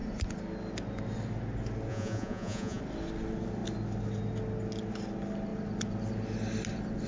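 Plastic fishing bobber being slid up the line by hand, giving a few sharp clicks: one about half a second in and two close together near the end, with fainter ticks between. Under them runs a low, steady mechanical hum.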